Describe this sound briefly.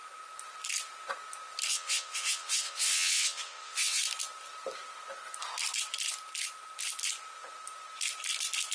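Plastic layers of a GiiKER i3SE smart cube being turned quickly by hand during a speed-solve: short rasping clicks in fast, irregular runs, with brief pauses between groups of moves.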